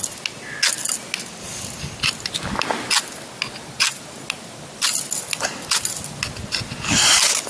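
A knife scraped repeatedly down a fire striker rod to throw sparks onto tinder: a dozen or so short, raspy strikes at irregular intervals, with one longer scrape near the end.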